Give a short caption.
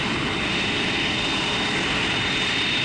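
Boeing 747-8F's four GEnx turbofans running at taxi power: a steady jet rumble and hiss with a thin, high, steady whine on top.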